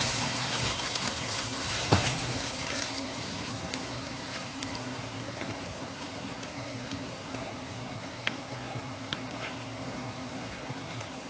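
Chopped onion sizzling and crackling steadily as it fries, with a knife knocking on a plastic cutting board while eggplant is diced: one louder knock about two seconds in and a few light taps near the end.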